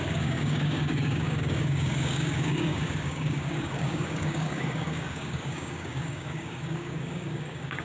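Steady low engine hum in the background, slowly fading. About seven and a half seconds in, two or three small sharp clicks as a screwdriver is set down on the workbench.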